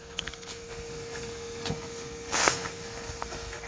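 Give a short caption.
Samoyed dog panting in short spells, with a few light knocks and scrapes.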